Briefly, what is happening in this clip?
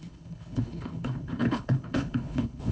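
Phillips screwdriver tightening the screws of a laptop's plastic bottom cover.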